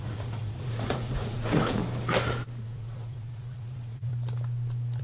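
A few short rustles and knocks of a person moving on a bed with a laptop, then faint clicks of a laptop keyboard being tapped near the end, over a low steady hum.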